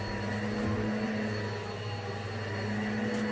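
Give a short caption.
Eureka PowerSpeed upright vacuum running on carpet.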